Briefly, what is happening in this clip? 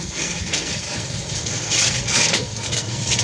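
A steady low engine hum.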